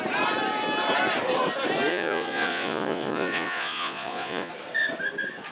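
Several voices shouting and calling at once across a rugby league field, players and onlookers yelling during a tackle and play-the-ball, with some long drawn-out calls.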